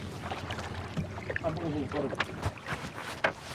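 On board a small wooden pirogue at sea: a low steady hum under wind and water noise, with a few sharp knocks on the hull near the end and brief voices in the background.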